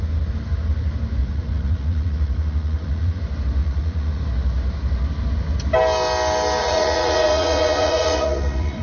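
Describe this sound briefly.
Norfolk Southern diesel freight locomotives rumbling steadily as they approach and pass.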